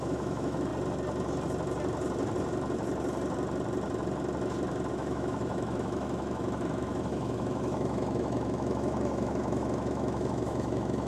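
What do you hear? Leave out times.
Double-decker bus's diesel engine running as the bus drives along, heard from inside the bus.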